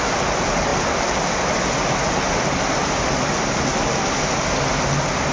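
Heavy rain falling in a steady, even rush.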